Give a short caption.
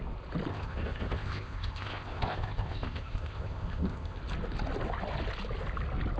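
Wind noise rumbling on a GoPro's microphone in its waterproof housing, with water splashing and slapping around a sea kayak on choppy water.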